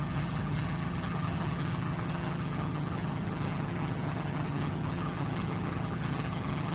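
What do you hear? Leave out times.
Light helicopter running with its rotor at flight speed as it lifts off into a low hover: a steady, even engine and rotor hum made of several held low tones.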